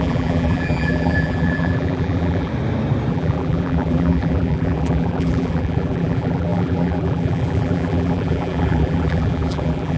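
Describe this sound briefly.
Steady low rumble of an idling diesel truck engine.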